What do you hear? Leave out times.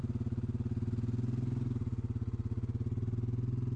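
Polaris Sportsman 570 ATV's single-cylinder engine pulsing at idle.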